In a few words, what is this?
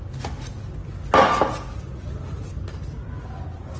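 tool strike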